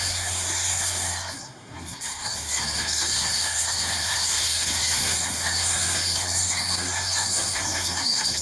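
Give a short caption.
Crawler tractor's diesel engine running steadily under load as it drags a deep-ripping plow through the soil.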